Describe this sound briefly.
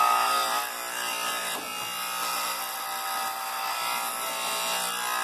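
Electric hair clippers buzzing steadily as they shave hair close to the scalp, growing louder and softer as the blades move over the head.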